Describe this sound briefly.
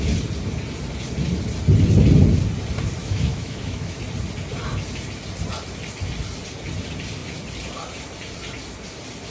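Heavy rain pouring steadily.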